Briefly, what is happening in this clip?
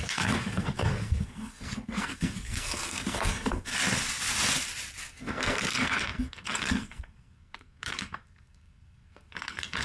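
Cardboard box being opened by hand: packing tape slit and torn, cardboard flaps scraping and bumping, in irregular bursts with short pauses.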